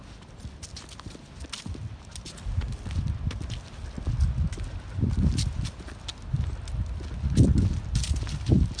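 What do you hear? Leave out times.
Walking footsteps on a dry dirt path strewn with fallen leaves, with scattered sharp clicks and occasional low thumps.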